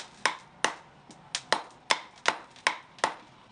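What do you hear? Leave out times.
A hand hammer striking red-hot steel on a post anvil.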